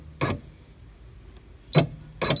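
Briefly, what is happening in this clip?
Brother PE 780D embroidery machine shifting its hoop carriage in short steps as the arrow key is pressed.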